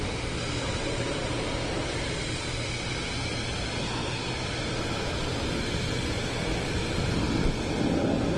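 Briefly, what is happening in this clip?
Pressure washer running steadily: the water jet hisses against the truck's wheel well and tyre over a constant low hum from the washer's pump and motor, blasting the mud off.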